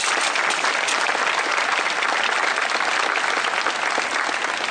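Crowd applauding: dense, steady clapping that begins to ease near the end.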